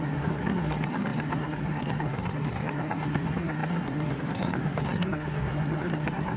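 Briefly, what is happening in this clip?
An engine running steadily at a constant speed.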